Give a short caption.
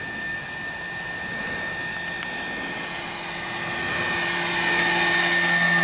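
Electric RC model plane (E-flite Cessna 150 Carbon-Z) flying past overhead.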